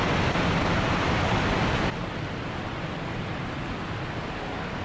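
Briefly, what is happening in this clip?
Steady rush of the Devil's Punchbowl's thin ribbon waterfall falling past icicles into the ice-ringed pool below.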